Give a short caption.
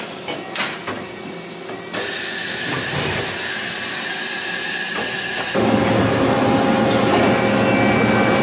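Factory machine noise: a steady hiss and hum of running machinery, broken by sharp metallic clanks and knocks of carbon-steel bar stock being handled and cut.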